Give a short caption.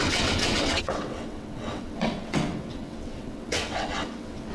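Knife chopping beef and fat-tail fat on a wooden cutting board, a fast continuous run of strokes with short pauses.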